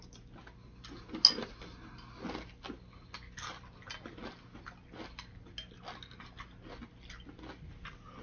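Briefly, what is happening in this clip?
Two people chewing crunchy flake cereal in milk, with spoons scraping and clinking against ceramic bowls; a single sharp clink.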